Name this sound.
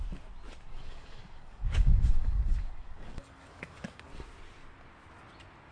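handling noise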